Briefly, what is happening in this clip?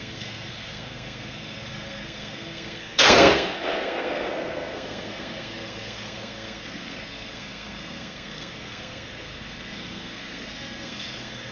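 A few light metallic clicks as the rifle is readied.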